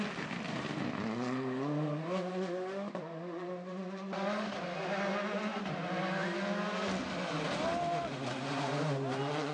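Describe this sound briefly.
Hyundai i20 N Rally2 rally car's turbocharged four-cylinder engine driven hard past, its note rising and falling again and again as it brakes, shifts and accelerates. Several separate passes are cut together.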